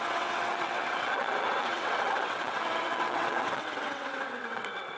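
Car engine running steadily under road and wind noise, heard from inside the car; about four seconds in the engine note falls in pitch as the revs drop.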